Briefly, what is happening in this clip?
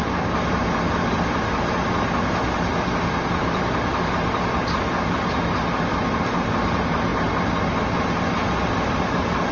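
Steady drone of engines idling, with a constant low hum and a fainter higher tone that do not change.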